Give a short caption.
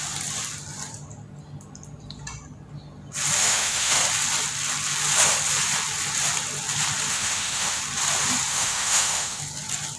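Thin plastic bag rustling and crinkling as hands open it and pull raw fish out of it, in three long bursts with quiet pauses between.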